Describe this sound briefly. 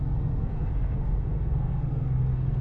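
Freightliner ProStar semi-truck driving, its engine and road noise making a steady low drone.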